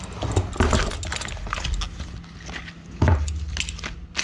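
Clicks and knocks of a Diatone Roma F5 V2 carbon-fibre quadcopter frame being handled and lifted out of its foam box insert, with two louder knocks, about a second in and about three seconds in.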